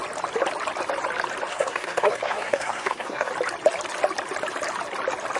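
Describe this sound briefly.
Flowing water of a small stream, trickling and babbling steadily without a break.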